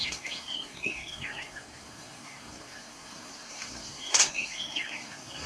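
Grouse calling on a lek: short high chirping notes in two clusters, with a sharp click just over four seconds in and a rising rustling noise near the end.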